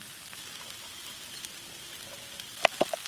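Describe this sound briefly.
Food frying in a cast-iron skillet over campfire coals, a steady sizzle.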